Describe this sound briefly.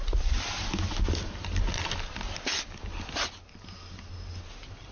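Camera handling noise.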